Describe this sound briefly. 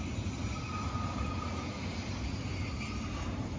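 Double-stack intermodal freight cars rolling past on the rails: a steady low rumble of wheels on track.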